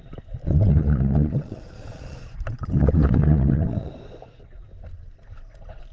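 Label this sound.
water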